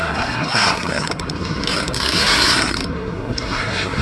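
Spinning reel working under the load of a big hooked redfish, giving a few bursts of mechanical whirring about a second long, over wind on the microphone.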